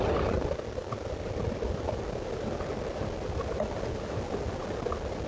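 Steady background hiss and low rumble picked up by a trail camera's microphone outdoors, with a brief rustle as the recording begins, scattered faint ticks and one sharp click about three and a half seconds in.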